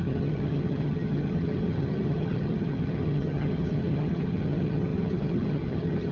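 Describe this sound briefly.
Steady cabin noise of a Bombardier CRJ200 climbing after takeoff: the even rumble of its rear-mounted General Electric CF34 turbofans and the airflow, heard from inside the cabin.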